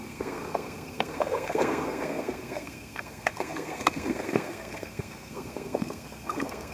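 Water splashing and sloshing in irregular bursts, with scattered sharp clicks and rustling, as a hooked brown bullhead is brought in and handled at the water's edge.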